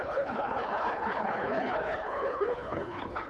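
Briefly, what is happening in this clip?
Theatre audience laughing, many voices chuckling and laughing at once.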